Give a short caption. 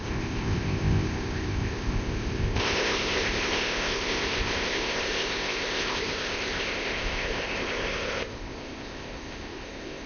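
A small waterfall splashing over rocks into a shallow stream.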